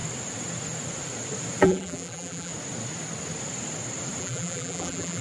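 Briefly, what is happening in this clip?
A steady, high-pitched drone of insects runs throughout. A few scattered knocks cut across it.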